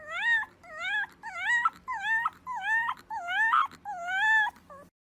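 A fluffy white puppy gives a run of high-pitched whining yips, about two a second, each call bending up and down in pitch. The calls stop about four and a half seconds in, and a steady chiming tone starts near the end.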